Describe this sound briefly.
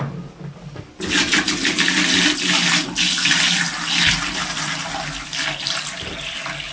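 Water pouring from a large plastic bottle into the clear plastic water-filter tank of an Arnica Hydra Rain Plus vacuum cleaner, filling it for water-filter vacuuming. A few knocks of handling come first.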